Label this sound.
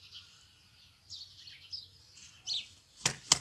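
rooster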